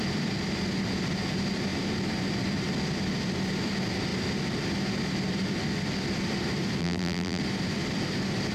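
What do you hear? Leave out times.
Cabin noise of a Boeing 787-8 with Rolls-Royce Trent 1000 turbofans in the climb after takeoff: a steady, loud rush of engine and airflow noise with a constant low hum and a thin high whine over it.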